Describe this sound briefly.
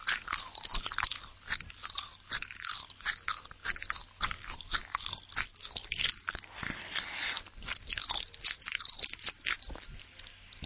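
ASMR ear-licking mouth sounds.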